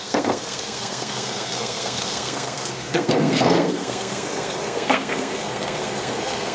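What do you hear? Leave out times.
Nile perch fillets deep-frying in hot oil: a steady sizzle with bubbling and crackle.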